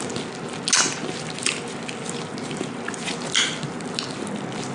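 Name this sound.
crab eating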